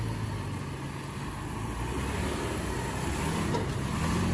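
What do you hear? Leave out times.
2018 Toyota 4Runner TRD Off-Road's V6 engine working under load as the truck crawls through deep dirt ruts.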